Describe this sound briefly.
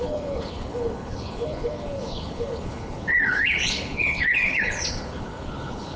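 Birdsong.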